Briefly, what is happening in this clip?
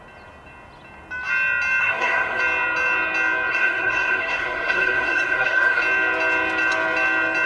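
Grade-crossing signal bells, a mix of General Signals Type 3, NEG and Western Cullen Hayes bells, ringing as the crossing activates.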